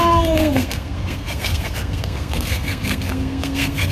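Small hand saw rasping through a thin branch in slow, uneven strokes. Near the start, a held voice trails off with a falling pitch.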